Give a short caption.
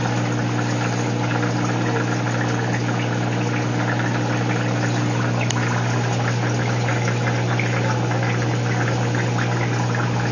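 Steady hum of a reef aquarium's pump over the rush and trickle of circulating water.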